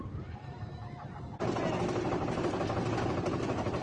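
A mine-train roller coaster rumbling along its track. About one and a half seconds in, a sudden loud, fast clattering takes over as the train is pulled up a lift hill by its chain, the anti-rollback ratchet clacking.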